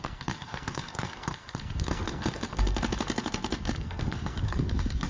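Paintball markers firing strings of shots. The fastest is an even, rapid string about one and a half seconds in, and more scattered shots and short strings follow.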